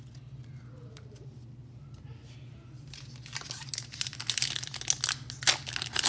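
Foil wrapper of a Pokémon booster pack crinkling as hands work it and tear it open. It starts about halfway in and gets louder, after a quiet first half with only faint handling clicks.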